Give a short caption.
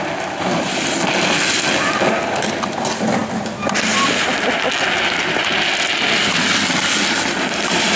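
Drift trikes' hard plastic rear wheels sliding sideways on asphalt: a rough scraping hiss that swells and fades as the riders slide through the bends.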